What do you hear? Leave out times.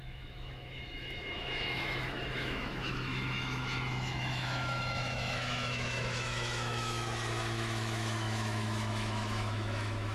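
A propeller airplane passing over.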